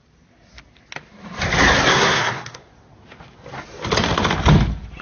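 Sliding glass patio door rolling along its metal track, a rumbling slide of about a second, then a second rougher slide with clicks and a sharp knock near the end.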